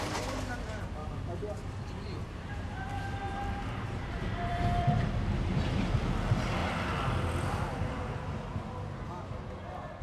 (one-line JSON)
{"title": "takasaki, baseball stadium", "date": "2010-07-22 12:00:00", "description": "female anouncement during a baseball match in the local stadium\ninternational city scapes - social ambiences and topographic field recordings", "latitude": "36.31", "longitude": "139.01", "altitude": "84", "timezone": "Asia/Tokyo"}